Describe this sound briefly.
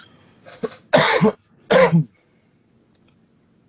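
A man coughing a few times in short, rough bursts.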